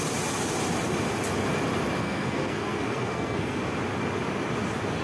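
Steady low rumble and hum inside a metro car standing at a station platform with its doors open.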